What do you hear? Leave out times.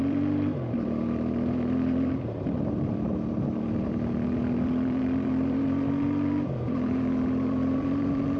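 CFMOTO 450MT parallel-twin engine pulling along a gravel road. The engine note climbs, breaks briefly and climbs again several times as the rider shifts gears.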